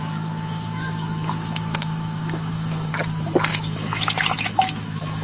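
Rural field ambience: a steady high insect drone, with a quick run of short clicks and rustles about three to four and a half seconds in.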